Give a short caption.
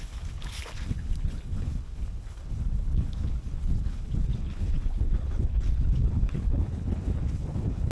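Strong gusting wind buffeting the microphone.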